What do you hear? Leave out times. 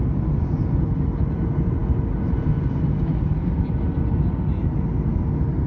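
Steady cabin noise inside a Boeing 737 MAX on approach: deep rumble from its CFM LEAP-1B engines and the airflow over the fuselage, with a faint steady hum riding on top.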